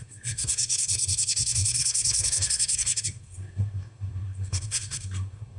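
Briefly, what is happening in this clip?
Blue felt-tip marker scratching on paper in rapid back-and-forth hatching strokes. There is a short burst of strokes.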